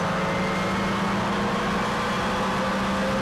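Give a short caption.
Trans Am Series race car's engine at racing speed, heard from its onboard camera, loud and continuous, its pitch climbing and falling as the driver accelerates and brakes through the corners.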